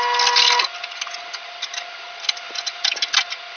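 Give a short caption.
Welder laying short tacks of weld on car body sheet metal.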